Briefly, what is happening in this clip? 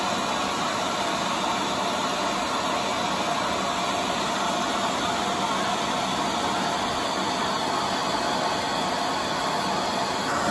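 Hair dryer blowing steadily, drying a wet guinea pig's coat.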